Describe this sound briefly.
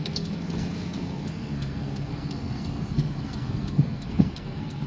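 Car cabin noise while driving.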